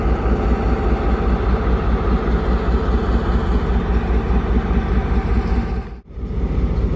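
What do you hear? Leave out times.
Pakistan Railways diesel locomotive's engine idling steadily.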